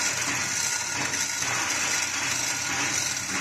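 Steady engine-room machinery noise: a constant loud hiss with a low hum beneath it.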